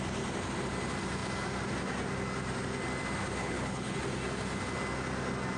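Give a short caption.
A passenger launch's engine running steadily with a low drone, mixed with the rush of the churning propeller wake.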